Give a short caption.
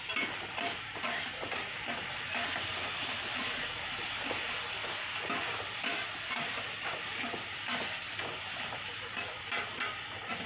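Two metal spatulas clacking and scraping on a steel teppan griddle as pieces of pork offal are turned.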